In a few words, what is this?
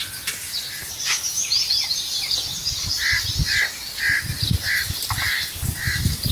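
bird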